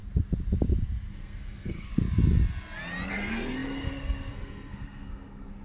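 An FMS Ranger 1.8m RC plane's brushless electric motor and 12x7.5 propeller whining. About two and a half seconds in, the whine rises in pitch for about a second, then holds steady. Before it, wind buffets the microphone in gusts.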